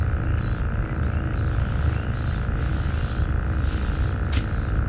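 Outdoor ambience: a steady low rumble, with a high chirping call of quick, even notes, about six a second, heard near the start and again near the end, and a single sharp click about four and a half seconds in.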